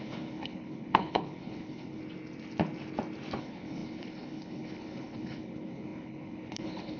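Wire whisk stirring thick gram-flour (besan) batter in a plastic bowl, with a few sharp clicks of the whisk against the bowl, the loudest two close together about a second in.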